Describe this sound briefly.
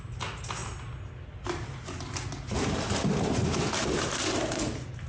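Pomeranian puppies scuffling and play-fighting on a tile floor, claws clicking and pattering.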